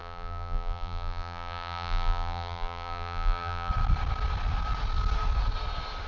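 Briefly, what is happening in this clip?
Boeing 737 MAX 8's CFM LEAP-1B turbofan engines running at low taxi thrust as the airliner turns on the runway: a steady high whine over a gusty low rumble.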